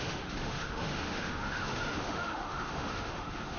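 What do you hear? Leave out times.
Steady running noise inside a London double-decker bus heard from the upper deck.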